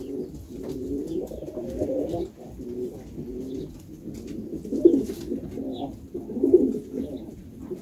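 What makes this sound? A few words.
pigeon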